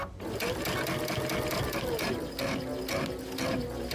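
Sewing machine with an open-toe walking foot stitching slowly through quilt layers: a quick, even run of needle clicks over the running motor.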